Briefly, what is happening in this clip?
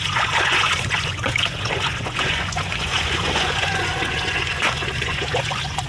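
Wet, soapy clothes being scrubbed and wrung by hand on a concrete washing stone, with water trickling and splashing and occasional sharp clicks.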